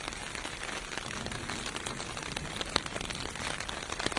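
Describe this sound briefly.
Steady rain falling on pavement, an even hiss of drops, with low rumbles of distant cars and trucks passing.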